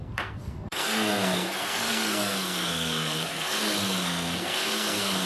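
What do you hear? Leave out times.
Two sharp knocks.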